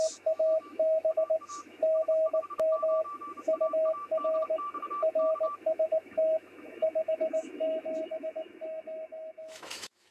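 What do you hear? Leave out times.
Morse code.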